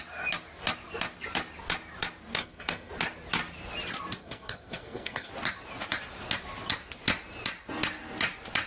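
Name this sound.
chopping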